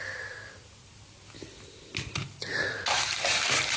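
Small items being handled in a box packed with crinkle-cut paper shred: a couple of light taps a little after two seconds, then about a second of papery rustling near the end.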